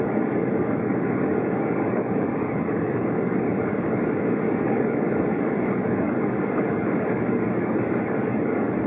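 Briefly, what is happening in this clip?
Steady cabin roar of a Boeing 767-400ER climbing out after takeoff: its wing-mounted General Electric CF6 turbofans at climb power, heard through the cabin wall just behind the engine, mixed with rushing airflow. The noise holds an even level throughout.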